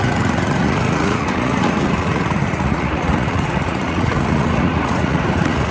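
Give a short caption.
Small engine of a motorized rail trolley running steadily, with the trolley rattling along the rails and a few sharp clicks.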